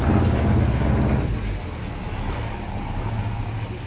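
Fishing boat's engine running in reverse, a steady low throb, with water churning from the propeller wash. The engine eases down about one and a half seconds in.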